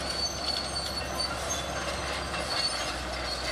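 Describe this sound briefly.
Shantui SD22 crawler bulldozer's diesel engine running under load while its steel tracks squeal and clank over and over as it drives and pushes rock and dirt with its blade.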